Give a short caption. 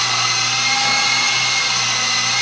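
Electric motor and rotors of an FMA Direct Dragonfly 5 (Walkera) micro RC helicopter in flight: a steady high whine whose pitch rises briefly a few times as the throttle changes.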